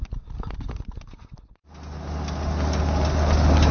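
A few scattered clicks and knocks, then from about two seconds in a John Deere tractor engine running steadily, heard from inside the cab, a low drone that grows louder.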